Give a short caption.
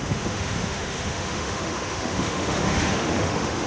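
Strong cyclonic storm wind blowing hard and steadily, a continuous rushing noise.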